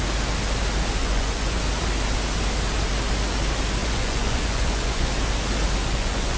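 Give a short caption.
Steady hiss with a low hum underneath: the recording's background noise, with no other sound on top.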